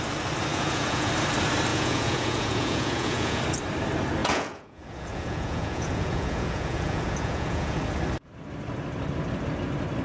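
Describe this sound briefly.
1963 Buick Riviera's 401 cubic-inch nailhead V8 idling steadily. There are a few abrupt breaks, after which the same idle carries on.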